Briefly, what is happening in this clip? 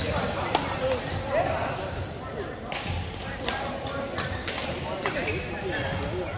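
Badminton play on an indoor court: sharp clicks of rackets hitting the shuttlecock and thuds of footsteps on the court floor, with voices in the background.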